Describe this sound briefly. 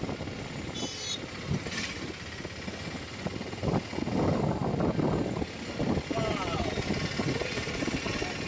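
Continuous rush of wind on the microphone and the running noise of a vehicle travelling along a road at speed.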